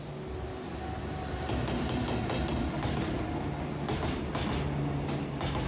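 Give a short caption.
JR Freight container train hauled by an EF210 electric locomotive passing.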